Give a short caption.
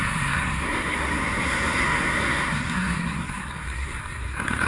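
Kawasaki KX250F motocross bike engine, revving up and falling off again and again as the rider accelerates, changes gear and shuts the throttle for turns, with wind noise on the microphone.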